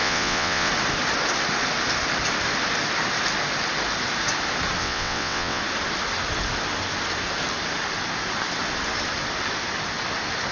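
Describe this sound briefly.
Hailstorm with heavy rain: a dense, steady hiss of hail and rain pelting the street and buildings, with a few faint sharp ticks.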